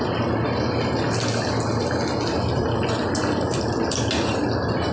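Gram-flour-battered potato slices deep-frying in hot oil on a low flame, the oil bubbling and sizzling steadily. A slotted steel spoon gives a few light clicks against the pan, the loudest pair a little after four seconds in.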